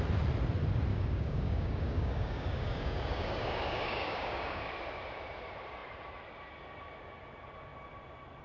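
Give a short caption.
Boeing KC-46 Pegasus tanker's two Pratt & Whitney PW4062 turbofans at high thrust during a high-speed taxi run.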